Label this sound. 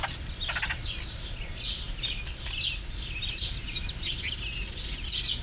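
woodpecker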